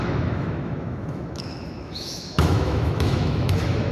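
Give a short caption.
Volleyballs being struck and bouncing on a sports-hall floor: several sharp smacks.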